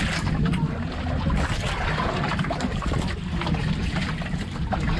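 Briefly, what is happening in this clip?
Wind on the microphone and water lapping against the hull of an outrigger boat at sea, a steady low rumble with a few light knocks.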